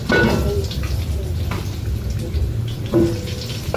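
Chicken frying in a pot of hot oil, a steady low sizzle. A utensil knocks sharply against the pot about a third of a second in, with a smaller knock near the end.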